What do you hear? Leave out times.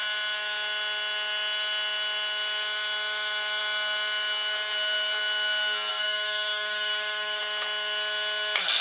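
The spinning magnet rotor and drive of a Delayed Lenz Effect test bench running at a steady speed: a constant whine with many overtones.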